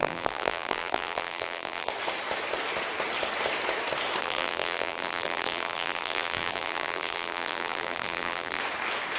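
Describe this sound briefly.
An audience applauding steadily.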